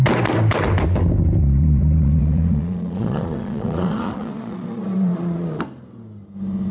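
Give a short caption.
Ford Sierra Cosworth exhausts.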